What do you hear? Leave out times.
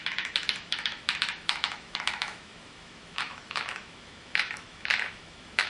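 Typing on a custom KBD67 Lite 65% mechanical keyboard, its keys clacking in a creamy way.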